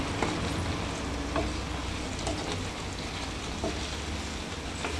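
A wooden spatula stirs and scrapes pasta in sauce in a frying pan, with light taps against the pan about once a second. Under it is a faint sizzle of the cooking sauce and a low steady hum.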